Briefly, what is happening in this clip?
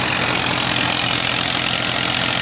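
Massey Ferguson 240 tractor's three-cylinder Perkins diesel running steadily under load, driving a wheat thresher through its PTO shaft, with the thresher's drum and fan adding a dense, even whirring.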